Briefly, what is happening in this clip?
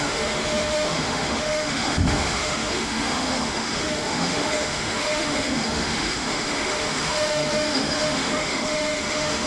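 Shark upright vacuum cleaner running steadily while being pushed over carpet: a constant motor noise with a steady whine.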